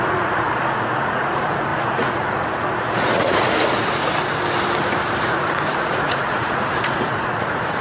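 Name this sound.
thrown trash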